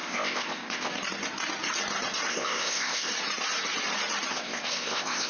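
A shorting electrical cable burning and arcing, giving a steady hissing crackle.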